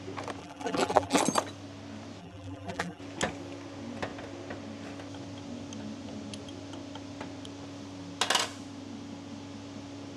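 Metal tools and gearbox parts clinking on a workbench as an oil pump is taken apart. A cluster of clinks comes about a second in, then a few light clicks, then one sharp metallic clink near the end, all over a steady low hum.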